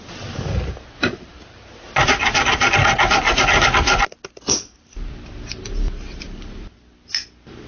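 Rapid scraping strokes on a wooden knife-handle piece, about ten a second for about two seconds, like a file working the wood. A few sharp clicks from the wood being handled come before and after.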